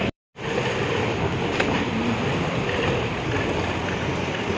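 Steady street traffic noise from a city road, with no clear rise or fall of a single vehicle. The sound drops out completely for a moment just under half a second in, at an edit cut.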